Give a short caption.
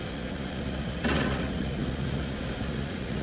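Takeuchi TB1140 excavator's diesel engine running steadily as the machine works, with a few short knocks.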